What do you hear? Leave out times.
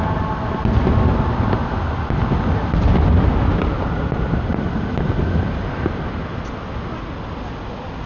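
Aerial fireworks shells bursting.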